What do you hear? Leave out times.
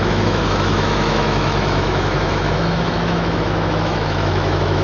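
Diesel engines of a Hitachi wheeled excavator and a farm tractor running throughout, the low engine note stepping up and down as the excavator digs and loads soil.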